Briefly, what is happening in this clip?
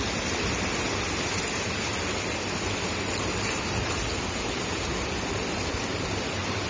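River in flood, brown water rushing and churning in turbulent rapids: a steady, even rush of water.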